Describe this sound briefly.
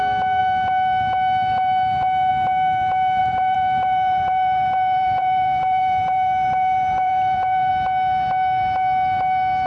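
A level-crossing warning alarm sounding one steady high tone without a break.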